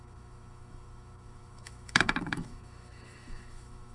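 A short clatter of plastic clicks and knocks on the table about two seconds in, as a water brush pen is set down and a pencil picked up, with a fainter tap a second later; otherwise quiet room tone.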